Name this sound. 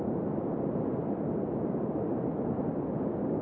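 noise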